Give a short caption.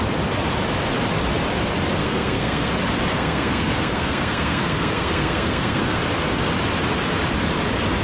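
Running water rushing steadily, like a fast stream close by: a loud, even hiss that does not change.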